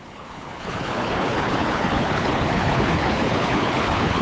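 Ocean waves washing on a beach, a steady surf sound that fades in over about the first second.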